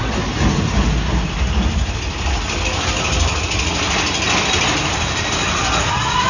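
Theme park ride vehicle running in the dark: a heavy low rumble with rushing noise that builds through the middle, and a short rising tone near the end.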